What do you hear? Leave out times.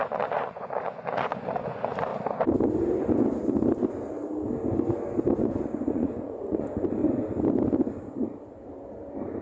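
Wind buffeting the microphone in irregular gusts.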